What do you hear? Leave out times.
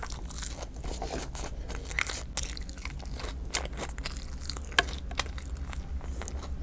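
A person biting and chewing food, with frequent crisp crunches and sharp clicks throughout, over a steady low hum.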